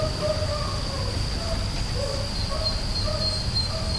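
A string of short, low hooting call notes, repeated at uneven intervals, over a steady high-pitched insect buzz and a low outdoor rumble.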